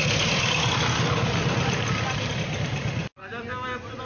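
Street noise with an engine running and voices. It cuts off abruptly a little after three seconds in, and a person's voice follows.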